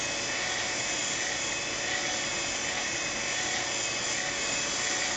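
Grimes tandem oscillating aircraft anti-collision beacon running, its drive motor giving a steady whir with hiss and faint steady tones.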